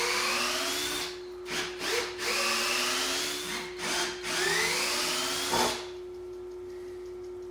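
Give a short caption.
Cordless drill whining up in short rising bursts, again and again, as it backs the screws out of the wooden forms around a concrete countertop slab, in two spells with knocks between them.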